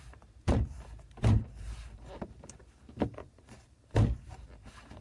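Hand blows banging a leather-covered plastic door armrest into a Toyota MR2 Spyder door panel: four hard thumps, the last a few seconds after the first three, with a lighter knock between them. The blows are driving the armrest's upper retaining clips to snap into place.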